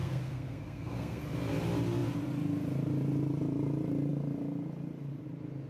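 Motorcycle and car engines running in busy street traffic, one revving so the engine note swells around the middle and eases near the end.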